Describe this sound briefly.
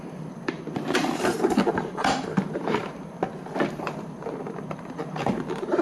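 A rigid cardboard box being handled on a tabletop and its lid taken off: scattered light taps, knocks and scrapes of cardboard.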